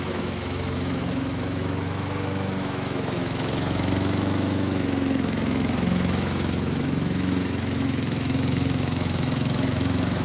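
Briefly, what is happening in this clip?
Gas walk-behind lawn mower running steadily while mowing.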